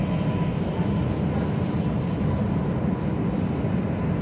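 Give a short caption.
Electric multiple-unit passenger train approaching along the platform: a steady rumble from the wheels on the rails, with a constant whine from the motors.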